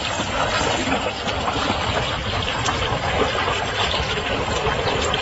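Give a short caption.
Water rushing and splashing steadily through a small channel.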